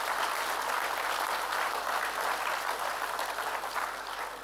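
Audience applauding, the clapping dying away toward the end.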